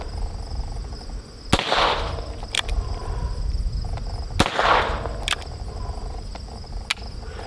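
Two sharp shots from a Heritage Barkeep .22 revolver, about three seconds apart, each with a short ring-off, and fainter sharp cracks in between. A steady high chorus of insects runs underneath.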